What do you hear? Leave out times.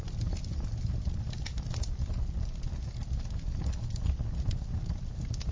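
Wood logs burning in a fireplace.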